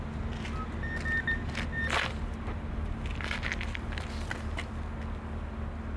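Crawler crane's diesel engine running at a steady low hum while it hoists a submerged car out of the harbour. Scattered clicks and one brief loud rustle about two seconds in sit over the hum.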